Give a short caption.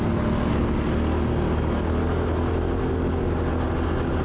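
Off-road ATV (quad bike) engines running at fairly steady revs, the sound changing abruptly several times as at edit cuts between clips.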